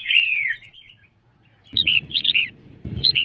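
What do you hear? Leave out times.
Female red-whiskered bulbul calling.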